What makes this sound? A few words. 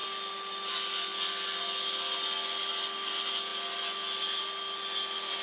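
table saw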